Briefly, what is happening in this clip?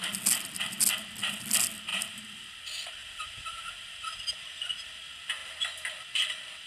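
G-scale LGB 0-4-0 Porter model locomotive running on garden railway track: a steady hum with rapid clicking.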